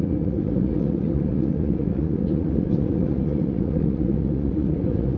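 Steady low rumble inside an Airbus A319 airliner's cabin as it moves on the ground, from its jet engines and cabin air, with a few faint ticks.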